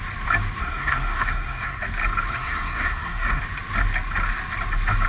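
Water rushing along the hull of an F18 catamaran sailing fast, with irregular splashes of spray, under a steady low wind rumble on the microphone.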